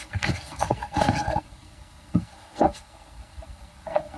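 A black watch presentation box being handled and closed: faint scraping and rustling, then two light knocks close together about two to two and a half seconds in, the second the louder.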